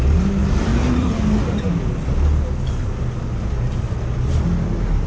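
Steady low rumble of nearby street traffic.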